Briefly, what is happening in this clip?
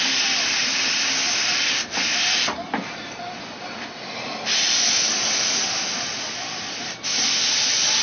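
Airbrush spraying paint.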